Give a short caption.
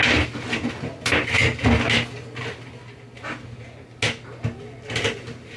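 Kitchen handling sounds.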